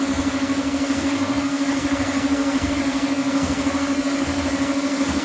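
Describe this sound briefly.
Escalator step-cleaning machine running on the moving steps: a loud, steady motor hum with a fast, even pulsing.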